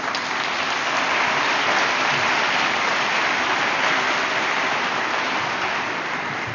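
Audience applauding, building over the first second, holding steady, then dying away near the end.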